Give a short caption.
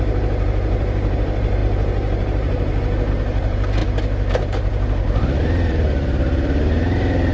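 Honda CBR600 sport bike's inline-four engine accelerating through the gears.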